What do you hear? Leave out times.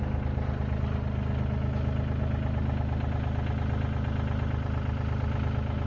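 Komatsu WA20-2E wheel loader's 1,200 cc three-cylinder diesel engine (3D78AE) idling steadily.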